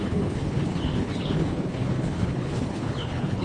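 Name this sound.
animal chirp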